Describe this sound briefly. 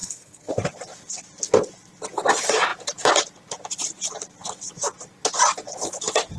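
Cardboard trading-card hobby box being handled and opened by hand: a string of short scrapes, taps and crinkly rustles of cardboard and wrapping.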